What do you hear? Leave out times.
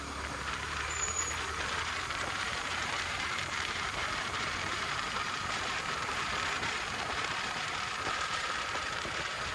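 Yamaha R15 V3's single-cylinder engine running as the motorcycle picks up speed on the road, under a steady rush of wind on the microphone.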